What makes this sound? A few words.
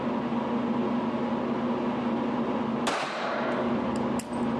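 pistol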